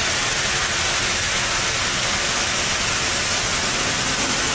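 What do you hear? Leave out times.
Steady hiss of background noise.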